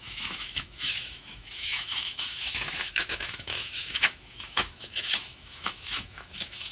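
Paper pages of a Bible being leafed through and handled: faint rustling and crinkling with many small irregular clicks.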